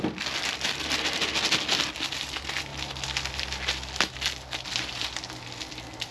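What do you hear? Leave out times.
Clear plastic parts bag crinkling and crackling as it is handled and worked open by hand, with many small sharp crackles.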